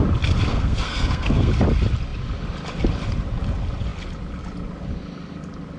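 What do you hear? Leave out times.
Wind buffeting the microphone: a heavy low rumble that rises and falls with the gusts.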